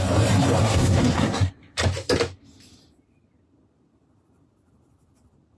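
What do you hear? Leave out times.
A Derwent Chromaflow coloured pencil being sharpened in a hand-cranked Dahle 133 pencil sharpener. There is some handling clatter.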